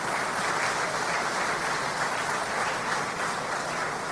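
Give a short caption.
A large audience applauding steadily.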